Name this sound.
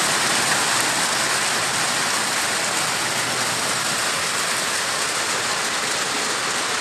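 rain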